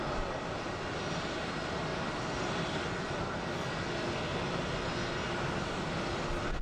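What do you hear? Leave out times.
Fixed-wing aircraft engines running loud and steady, with a faint steady whine over the noise.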